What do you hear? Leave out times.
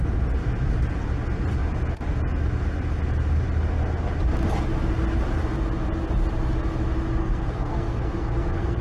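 Steady rumble of a moving Amtrak Northeast Regional passenger train, heard from inside the coach: wheels on the rails at speed.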